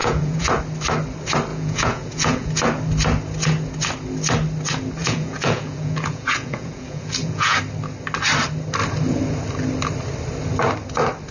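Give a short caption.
A chef's knife chopping onion on a cutting board.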